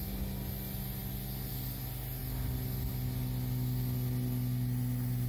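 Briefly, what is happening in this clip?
Air-fed paint spray gun spraying paint onto a stool: a steady hiss, with a steady low hum underneath.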